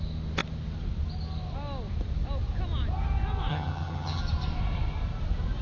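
Golf club striking the ball on a short chip shot: one sharp click about two-thirds of half a second in, over a steady low rumble.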